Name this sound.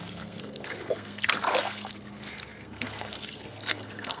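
kayak paddle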